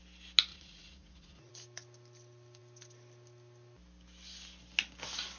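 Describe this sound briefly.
A thin sheet of kami origami paper being folded in half by hand and creased flat on a cutting mat.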